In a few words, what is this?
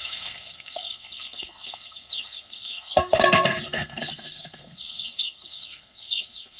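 water tap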